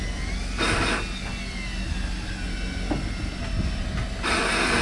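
A boat engine running with a steady low hum. A faint wavering whine runs over it, and two short bursts of hiss come about a second in and near the end.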